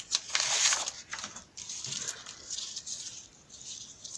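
Paper and card rustling and sliding over a cutting mat as die-cut pieces and a thin metal cutting die are handled, with a few light taps.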